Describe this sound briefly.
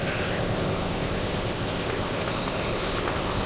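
Batter-coated stuffed pointed gourds (potol pakoras) frying in hot oil in a kadai.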